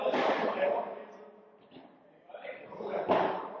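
Padel racket hitting the ball: a sharp hit about a third of a second in and another a little after three seconds, each trailing off in the echo of a large indoor hall.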